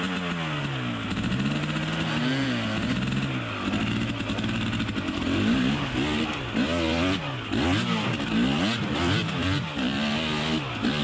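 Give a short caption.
Dirt bike engine under way, its pitch rising and falling again and again as the throttle is opened and closed.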